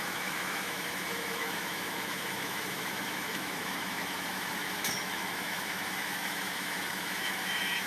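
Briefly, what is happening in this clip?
Heavy vehicle engines idling in a steady drone.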